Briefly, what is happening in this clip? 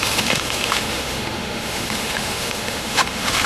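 A green apple cracking and crunching as a car tyre rolls over it and crushes it, a run of sharp cracks in uneven clusters over a steady low hum.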